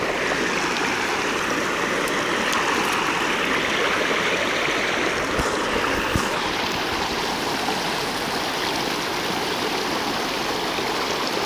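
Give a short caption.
A small river's current flowing steadily, a continuous rushing and rippling of water.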